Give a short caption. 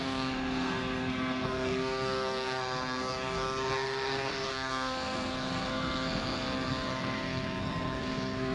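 Lazy Ace radio-control model airplane's small engine and propeller running in flight overhead, one droning note whose pitch slides down and back up as it passes to and fro.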